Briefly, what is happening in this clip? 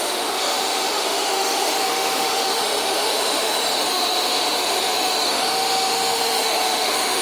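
DeWalt DWE7491RS 10-inch 15-amp jobsite table saw, fitted with a Diablo 50-tooth combination blade, running at full speed with a steady high whine. It rips a half-inch cedar board without bogging down.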